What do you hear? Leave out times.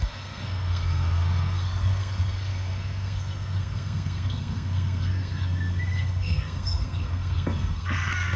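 Distant Case MXU 130 tractor running with its fertiliser spreader, heard as a steady low hum.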